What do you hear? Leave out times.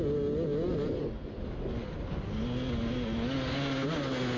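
Grass-track racing kart engine heard from the driver's seat.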